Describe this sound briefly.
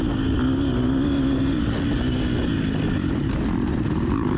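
GasGas EX 250F four-stroke single-cylinder dirt bike engine running hard off-road. Its pitch rises and falls as the throttle is worked, with wind and chassis rattle loud on the handlebar-mounted microphone.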